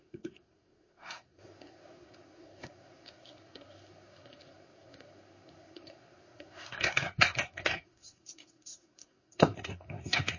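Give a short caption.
Small clicks and rattles of hands handling a soldering iron and wire leads at an 18650 cell pack.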